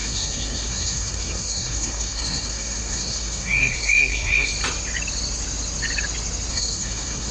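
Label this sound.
crickets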